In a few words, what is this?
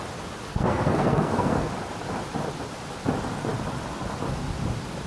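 noise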